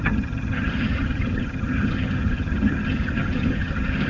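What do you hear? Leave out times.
A sailing yacht's inboard diesel engine running steadily at low speed. There are a few light knocks.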